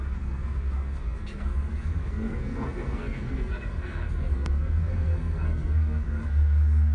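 Mercedes-Benz S600's V12 engine with an aftermarket exhaust, running with a steady low rumble as the car rolls slowly, heard from inside the cabin. It swells a little louder near the end.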